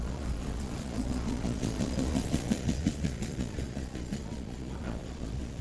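Norfolk Southern freight train of autorack cars rolling past, steel wheels clacking over rail joints in quick repeated clicks over a steady low rumble.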